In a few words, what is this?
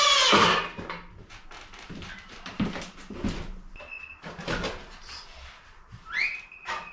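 drill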